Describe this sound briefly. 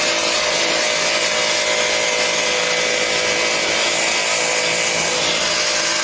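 Sun Joe 3200 electric pressure washer running steadily: the hiss of its high-pressure water jet blasting onto concrete over a constant motor hum.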